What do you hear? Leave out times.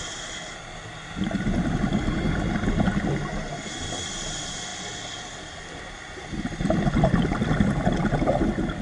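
Scuba diver breathing through a regulator underwater.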